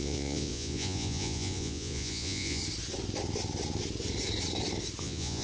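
Bobcat purring steadily while its chin is scratched, a contented purr.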